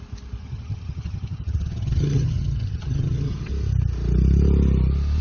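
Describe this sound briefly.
Low engine rumble of a nearby vehicle running.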